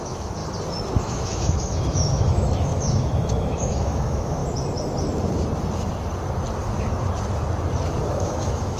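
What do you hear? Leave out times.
Outdoor ambience: many short bird chirps, thickest in the first two-thirds, over a steady low rumble.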